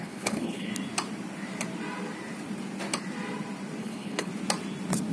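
About a dozen sharp plastic clicks at irregular intervals from the ride-on toy's foot-pedal accelerator switch being pressed and released over and over, over a faint steady hum. The switch is being tested and passes no voltage to the meter: it is faulty.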